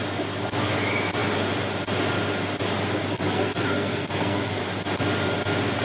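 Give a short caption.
Irregular clicks of a computer mouse and keyboard, a few at a time with short pauses between, over a faint steady hum.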